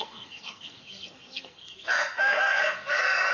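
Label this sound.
chickens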